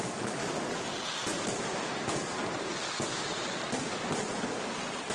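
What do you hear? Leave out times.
Fireworks display: a dense, continuous crackling of bursts and bangs.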